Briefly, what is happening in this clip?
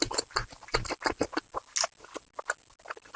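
A person chewing a mouthful of grilled bratwurst: faint, irregular mouth clicks.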